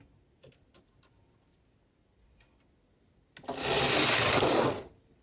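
Carriage of a Singer 328 Memo-Matic knitting machine pushed once across the needle bed, knitting a row in a rushing, rasping slide of about a second and a half, starting about three and a half seconds in. A couple of faint clicks come before it.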